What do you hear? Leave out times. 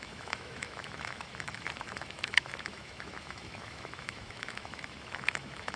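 Steady rain falling, a continuous patter with many scattered sharp taps of single drops, a few of them louder than the rest.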